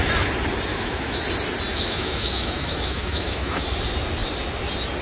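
Insects chirping in regular high-pitched pulses, about two a second, over a steady background hiss.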